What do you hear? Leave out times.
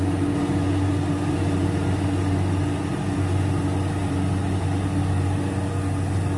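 Engine of a paddy-harvesting (dhan kata) machine running steadily with a low, even hum.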